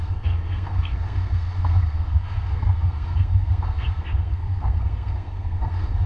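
Inside a car driving on a wet road in heavy rain: a steady low road and engine rumble, with rain hitting the windshield and scattered short ticks as the wipers sweep. Near the end a brighter hiss comes in abruptly.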